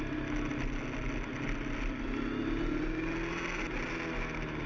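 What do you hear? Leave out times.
Kawasaki ZX-10R's inline-four engine heard from on board at track pace. The revs climb and drop again several times as the bike accelerates and slows for corners, over a steady rush of wind.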